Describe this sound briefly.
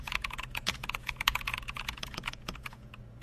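Fast, continuous typing on an Akko 5075S gasket-mount keyboard with unlubed stock Strawberry Milk linear switches and PBT Cherry-profile keycaps, with a few brief pauses. The board's stock sound has a slight hollowness, which the typist puts down to the gasket-mounted case.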